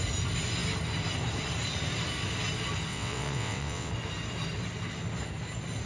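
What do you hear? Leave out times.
Grain hopper wagons of a freight train rolling past close by: a steady rumble of steel wheels on the rail.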